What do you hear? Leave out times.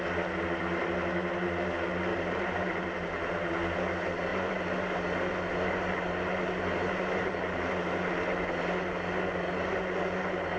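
DJI Phantom quadcopter's motors and propellers running steadily in a hover, heard from the GoPro mounted on the drone: a constant whine made of several even tones.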